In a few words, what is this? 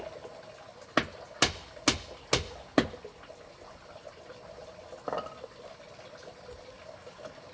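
hammer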